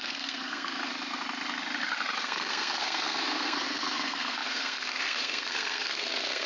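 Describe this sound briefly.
Several mini bike engines racing, their pitch rising and falling over and over as riders accelerate and ease off.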